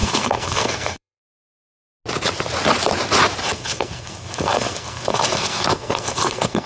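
Shoelaces scraping and flicking against a canvas high-top sneaker as they are pulled and tied: soft, irregular clicks and rustles that stop dead for about a second early on, then carry on.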